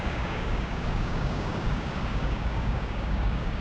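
Wind buffeting the microphone as a steady low rumble, over an even rushing hiss.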